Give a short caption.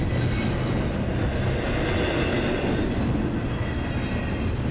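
Double-stack intermodal freight train passing at close range: a steady, loud rumble and clatter of steel wheels on the rails, with high-pitched wheel squeal coming and going.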